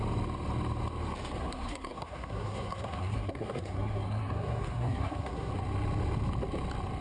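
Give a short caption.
BMW GS adventure motorcycle's engine running at low speed on a rough trail, its revs rising and falling, with scattered knocks and cracks from the bike jolting over the ground and pushing through brush and twigs.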